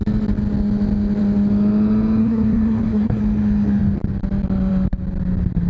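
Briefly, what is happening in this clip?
Yamaha XJ6's inline-four engine running on the road, its pitch rising and falling with the throttle through the bends, over steady wind noise on the helmet microphone.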